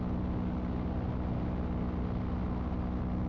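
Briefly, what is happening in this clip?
Small propeller-driven aircraft's engine and propeller droning steadily in level cruise flight, heard on board, with no change in engine speed.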